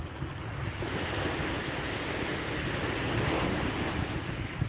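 Surf: small waves breaking and washing up the sand, swelling about a second in, with wind rumbling on the microphone.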